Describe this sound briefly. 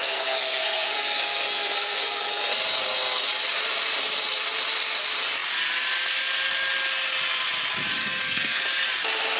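Angle grinder with a thin cutting disc cutting across a wooden plank. The motor runs continuously, its whine sagging and recovering in pitch as the disc is pressed into the cut, over the hiss of the disc on wood.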